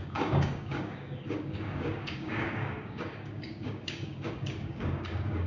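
Close-miked eating sounds: chewing with many short wet mouth clicks and smacks, with fingers mixing rice on a plate.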